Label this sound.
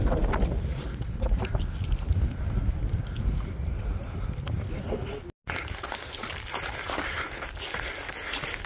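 footsteps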